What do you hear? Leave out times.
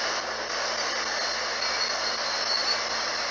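Spirit box (ghost box) scanning through radio frequencies: a steady hiss of radio static.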